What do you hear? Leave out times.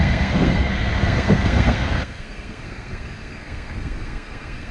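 Triumph motorcycle under way.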